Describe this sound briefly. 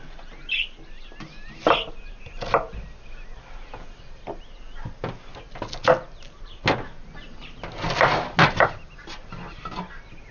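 Knife slicing mushrooms on a wooden cutting board: a series of irregular sharp chops as the blade strikes the board. Faint bird chirps in the background.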